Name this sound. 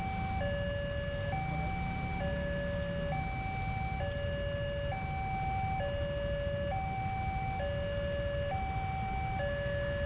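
level crossing alarm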